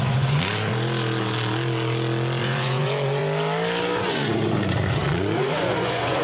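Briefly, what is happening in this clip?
Lifted mud truck's engine revving hard under full throttle, its pitch dipping and recovering.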